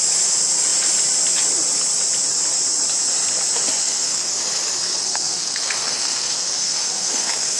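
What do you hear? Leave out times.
Steady, high-pitched chorus of insects droning without a break, with faint scattered crackles of leaves and branches as monkeys move through the tree.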